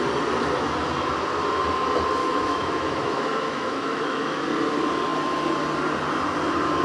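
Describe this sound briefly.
SwitchBot K10+ Pro mini robot vacuum running on Standard suction: a steady fan whir with a thin, high, even whine, and a few faint ticks.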